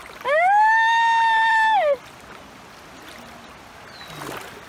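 A person's long, high wordless squeal, rising, held for about a second and a half, then falling away, a reaction to wading into cold river water.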